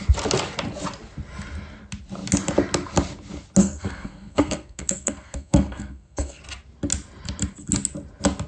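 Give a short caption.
Plastic clicking and clattering of a Lego-brick Rubik's cube being twisted by hand.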